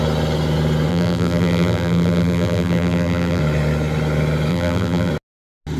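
Kubota DC105X combine harvester's diesel engine running steadily under load through an aftermarket exhaust while cutting rice. The sound drops out for a moment near the end.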